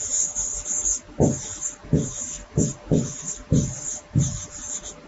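Marker pen writing on a whiteboard: a faint run of about ten short, scratchy strokes as a line of handwriting is put down.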